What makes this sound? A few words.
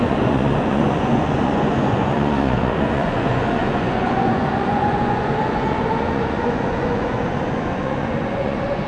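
bullet train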